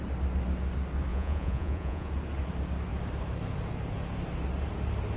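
City street traffic noise: a steady low rumble of vehicle engines under a continuous hiss of road noise.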